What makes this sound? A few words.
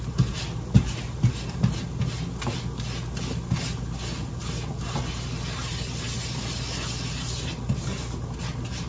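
spatula scraping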